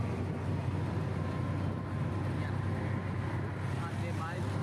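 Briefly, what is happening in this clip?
Auto-rickshaw engine running with a steady low drone, mixed with road and wind noise, heard from inside the open cabin while it drives through traffic.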